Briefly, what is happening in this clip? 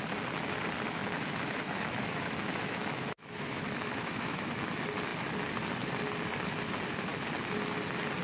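Steady rain falling, a continuous even hiss, that cuts out briefly and fades back in several times.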